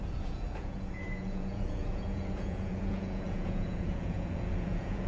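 A microwave oven being started: a knock, a short beep, then the oven running with a steady low hum.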